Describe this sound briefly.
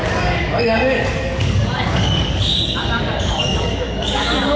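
Pickleball paddles striking plastic balls, with sharp irregular pops and the balls bouncing on the hardwood floor. Many players' voices chatter underneath, all echoing around a large gym.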